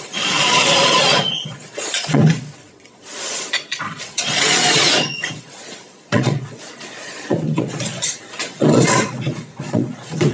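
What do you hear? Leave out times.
Plywood boards and wooden blocks being handled on a table saw's plywood top: intermittent sliding, rubbing and clattering, with a few sharp wooden knocks.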